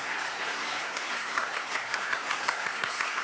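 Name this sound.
applause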